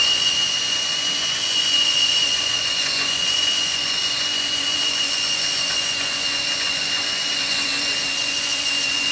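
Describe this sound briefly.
Cordless drill running steadily at high speed, boring a bolt hole through a metal garage-door track, with a high whine that sinks slightly in pitch.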